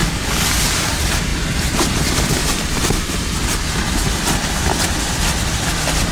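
Camping gear being unpacked and handled: a few sharp knocks and rustles over a steady rushing background noise.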